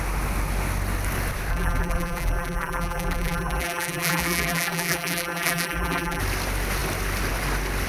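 Open canal tour boat under way: its motor runs at a steady low hum under a steady wash of water and rushing noise.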